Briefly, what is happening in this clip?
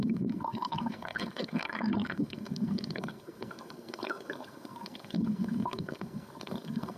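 Muffled gurgling and sloshing of river water heard through a camera held underwater, with many irregular knocks and clicks.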